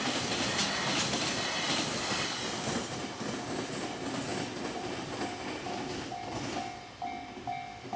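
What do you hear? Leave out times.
Long freight train of container and tank wagons passing at speed, its wheels clattering over the rail joints in a dense, rapid clickety-clack.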